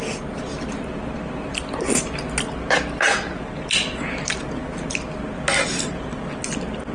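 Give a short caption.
Close-miked eating: chewing of misua noodle soup, broken by short clicks of a metal spoon scraping and knocking on a glass dish at irregular intervals. A faint steady hum runs underneath.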